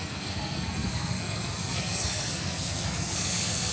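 Hitachi diesel-electric locomotive approaching at the head of a passenger train, its engine a steady low rumble that grows a little louder about a second in.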